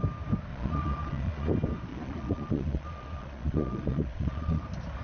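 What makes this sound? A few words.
reversing truck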